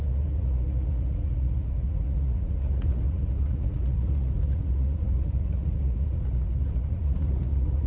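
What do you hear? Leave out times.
Steady low engine drone and road rumble heard from inside a truck's cab at highway cruising speed.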